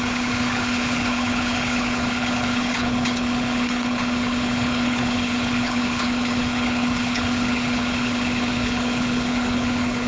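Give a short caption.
Service truck crane's PTO-driven hydraulic pump whining steadily with the truck engine running, its pitch dipping briefly several times as the crane functions are worked.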